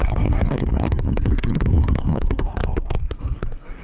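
Expedition Everest roller coaster train running fast along its track: a loud, steady rumble with rapid rattling clacks.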